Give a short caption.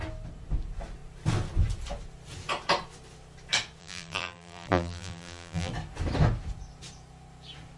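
Scattered, irregular knocks and clatter of tools and materials being handled.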